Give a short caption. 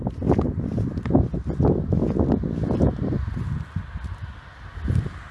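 Wind buffeting the microphone.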